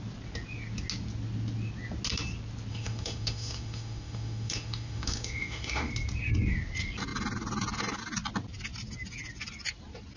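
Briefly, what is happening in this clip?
Hobby nippers snipping moulded detail off a plastic model cockpit part, a series of faint sharp clicks.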